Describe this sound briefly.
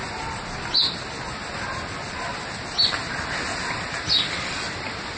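Fingertips rubbing oil paint across a painted board, a soft steady scuffing.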